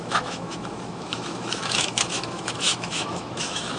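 Knife slicing through a smoked beef short rib on a cutting board: a run of faint short scrapes and clicks, mostly between about one and three and a half seconds in.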